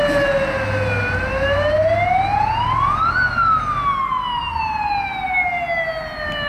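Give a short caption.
Fire engine siren on an Iveco Magirus SD-37 turntable ladder truck sounding a slow wail.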